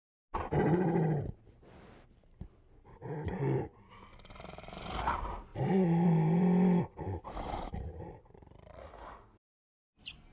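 An animal calling: a series of loud, low, pitched calls, the longest held for about a second, then two short high-pitched cries near the end.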